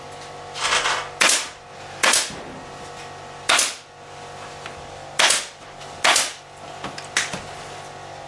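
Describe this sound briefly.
Pneumatic staple gun firing staples through burlap into a wooden chair seat frame.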